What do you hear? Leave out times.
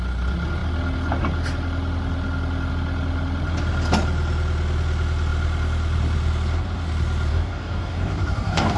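Diesel engine of a John Deere backhoe loader running steadily under hydraulic load as its backhoe boom and bucket lever the machine up, with several sharp metallic clanks along the way.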